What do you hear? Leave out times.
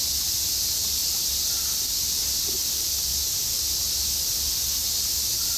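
A steady, high-pitched chorus of cicadas in the summer trees, with a low rumble underneath.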